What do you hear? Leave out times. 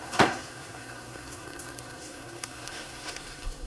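Eggs frying in butter in nonstick pans on a gas cooktop: a steady sizzle with scattered small crackles.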